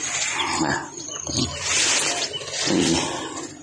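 Three short, low vocal sounds, each falling in pitch, about a second apart.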